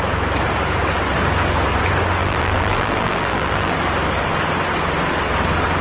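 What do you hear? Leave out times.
River water flowing: a steady, even rush with a low rumble underneath.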